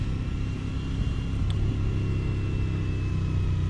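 Motorcycle engine running steadily under way through the curves, a low even hum that gets a little louder partway through.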